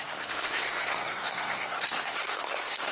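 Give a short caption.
Footsteps crunching on dry leaf litter and twigs, with irregular sharp cracks and rustles, as people creep through scrub.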